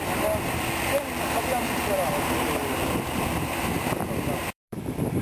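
Roadside traffic noise with vehicle engines running and people talking. The sound cuts out suddenly for a split second near the end.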